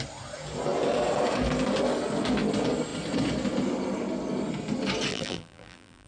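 A 00 gauge model locomotive's small electric motor and wheels running along the track, with clicks as the wheels cross rail joints and points. It stops about two-thirds of the way through, followed a second later by a single sharp click.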